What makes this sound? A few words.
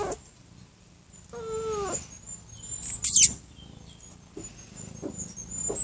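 cat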